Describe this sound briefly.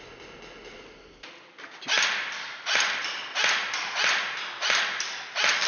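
Airsoft guns firing in a concrete indoor hall.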